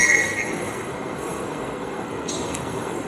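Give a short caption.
A telephone ringing.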